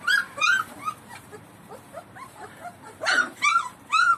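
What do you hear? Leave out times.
A litter of puppies whining and yelping in short, high cries that rise and fall in pitch.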